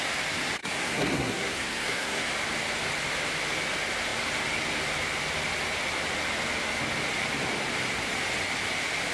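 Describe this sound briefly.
Industrial sawmill line running, with band saws cutting through logs: a steady, loud noise of saws and machinery.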